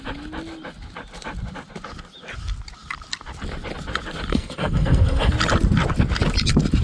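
Australian kelpie sheepdog panting hard while running, heard close up from a camera strapped to her collar, with irregular thumping and knocking from her movement that grows much louder about halfway through.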